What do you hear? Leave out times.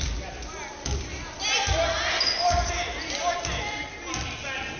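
A basketball dribbling on a hardwood gym floor amid sneaker footsteps and spectators' voices echoing in a gymnasium.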